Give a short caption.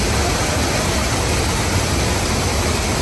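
Shallow river water rushing steadily over rocks: an even, unbroken noise with a strong low rumble.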